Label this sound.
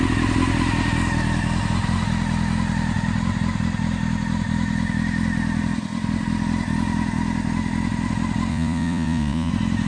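motorcycle engine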